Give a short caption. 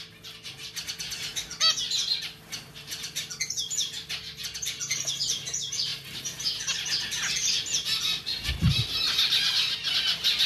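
Zebra finch bathing in a pet drinking fountain.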